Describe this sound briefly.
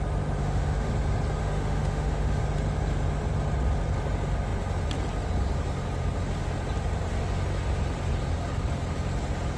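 Vehicle engine running steadily while driving, with tyre and road noise.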